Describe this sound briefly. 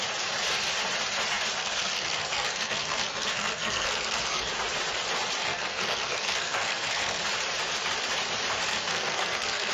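Hail and rain pelting a wooden deck: a loud, dense, steady clatter of small hailstones striking the boards.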